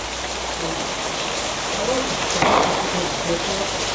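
Steady rain pattering on wet surfaces, with a low rumble underneath and a louder swell about two and a half seconds in.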